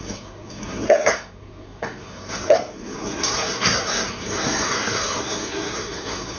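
A Sphero BB-8 toy robot ball clacking twice, sharply, as a pug knocks it about on a hard floor, with lighter knocks between. From about halfway through, a steady rolling noise as the ball moves across the floor.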